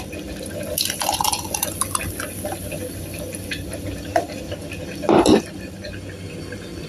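Thick blended cucumber and jicama juice being poured from a blender jug into a glass: a patter of splashes and glass clinks as the pour starts, a quieter stretch of pouring, then a knock about five and a half seconds in, the loudest sound.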